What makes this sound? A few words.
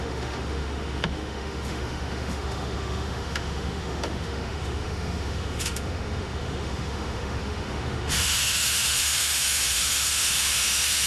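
cordless power tool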